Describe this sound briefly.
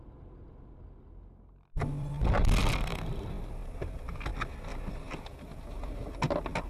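Low, steady road and engine rumble inside a moving car, recorded by a dashcam.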